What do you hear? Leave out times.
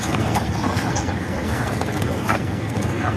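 A bull eating from a bucket: faint, irregular chewing and mouthing noises with a few soft clicks.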